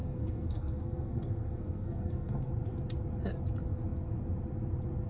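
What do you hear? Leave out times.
Someone eating soft frozen custard with a plastic spoon.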